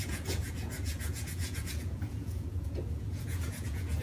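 Fabric and contents of a backpack rustling and rubbing as someone rummages through it by hand, a fast run of soft scratchy strokes over a steady low hum.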